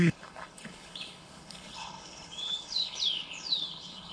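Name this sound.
bird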